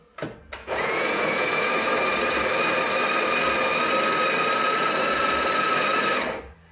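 Sage Barista Pro's built-in conical burr grinder grinding coffee into the portafilter: two sharp clicks, then a steady, loud whirring grind for about six seconds that stops abruptly near the end.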